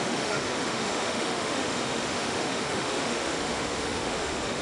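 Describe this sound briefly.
Steady cabin noise of a NOAA P-3 Orion's four Allison T56 turboprop engines in flight, heard from the flight deck: a loud, even rush with faint steady tones running through it.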